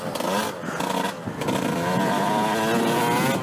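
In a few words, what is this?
dirt bike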